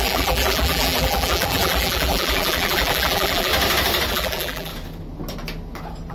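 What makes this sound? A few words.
diesel engine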